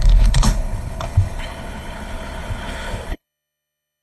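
Computer keyboard typing: a few scattered keystrokes in the first second and a half. The sound then drops out to complete silence for about the last second.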